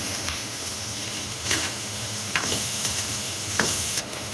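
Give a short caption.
Freshly added sliced onions and whole garlic frying in hot oil in a kadhai: a steady sizzling hiss, broken by short scrapes and knocks as a spatula stirs them to coat them in the oil.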